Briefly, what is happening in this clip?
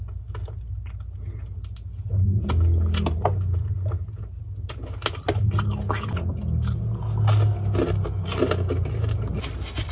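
A person chewing crispy seasoned fried chicken (BHC Bburinkle), with repeated crunching bites of the fried coating.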